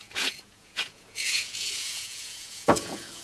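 Pepper being dispensed: a few short gritty crackling strokes about half a second apart, then a longer scraping sound and a single sharp knock a little before the end.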